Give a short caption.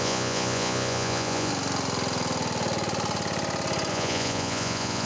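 Small lawn mower engine running with its air filter off.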